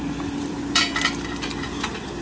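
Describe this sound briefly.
Diesel engine idling steadily.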